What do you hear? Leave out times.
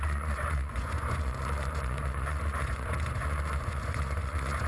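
Polaris RMK 800 snowmobile's two-stroke twin engine running steadily under way, heard from the rear of the sled.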